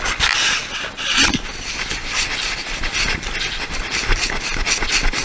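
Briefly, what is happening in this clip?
A dog scratching and scraping: an irregular run of rasping scrapes with small knocks mixed in.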